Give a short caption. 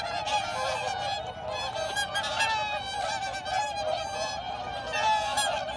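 A large flock of whooper swans calling together: a steady chorus of many overlapping honks.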